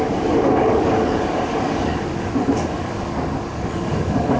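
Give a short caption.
Sendai subway 2000 series linear-motor train running at speed, heard from behind the driver's cab: a steady rumble of steel wheels on rail with a few humming tones.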